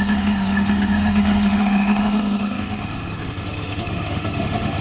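O.S. FR5-300 five-cylinder four-stroke glow radial model engine, freshly started and running steadily with its wooden propeller. About three seconds in its running note drops and it settles to a slower, quieter, rougher idle as the glow power is switched down to the idle setting.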